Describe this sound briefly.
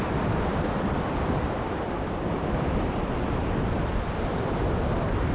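Steady wash of Baltic Sea surf mixed with wind rumbling on the microphone.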